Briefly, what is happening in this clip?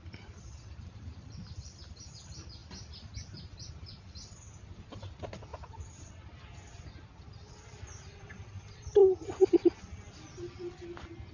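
Newborn puppies whimpering faintly.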